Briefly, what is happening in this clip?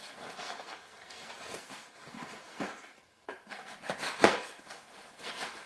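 A cardboard shipping box being cut open with a knife and its flaps pulled about: short, irregular scrapes and rustles of blade and cardboard.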